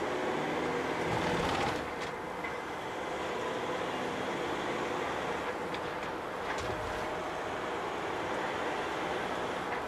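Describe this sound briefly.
In-cab sound of a MAN TGE van's 2.0 four-cylinder diesel on the move: steady engine and road noise.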